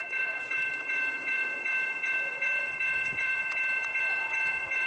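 Railroad grade-crossing bell ringing in a steady, even rhythm of about two and a half strokes a second, each stroke a bright three-tone ring that decays before the next, warning of an approaching train.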